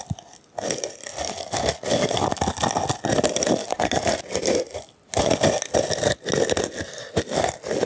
Sound effects > Other
Spice Grinding
added an EQ, noise reduction, and compression just to clean the audio up!
beans, coffee, cook, cooking, grinder, grinding, kitchen, mortar, spices